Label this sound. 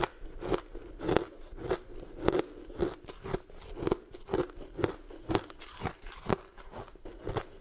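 ice chewing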